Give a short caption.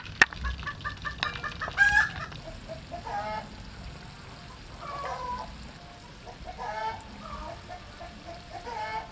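Farmyard poultry calling over and over.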